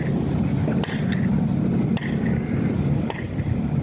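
Wind buffeting the microphone: a loud, steady low rumble that swells and dips, with a few faint clicks.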